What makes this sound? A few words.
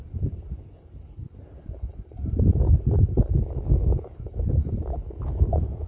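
wind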